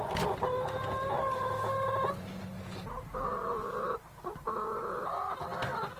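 A chicken in the coop calling: three long, drawn-out calls in a row, the first the longest, then a few fainter shorter sounds near the end.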